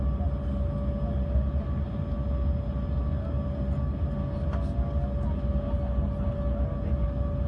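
Jet airliner engines running at low taxi power, heard inside the passenger cabin: a steady low rumble with a constant whine on top.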